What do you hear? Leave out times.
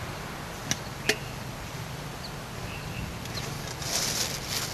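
Camping gear being handled: scattered sharp clicks and knocks.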